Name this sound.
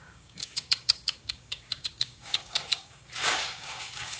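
clicks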